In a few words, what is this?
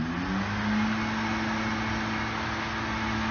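engine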